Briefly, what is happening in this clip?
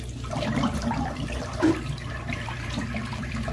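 Magic Chef portable washer draining through its hose into a sink: a steady hum under the rush of water pouring into the basin and down the drain.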